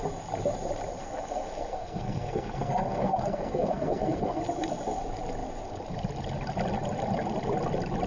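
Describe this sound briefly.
Scuba diver breathing through a regulator, heard through a GoPro's underwater housing: a short hiss of inhaled air.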